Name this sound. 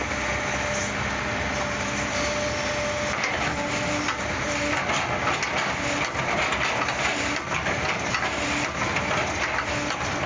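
excavator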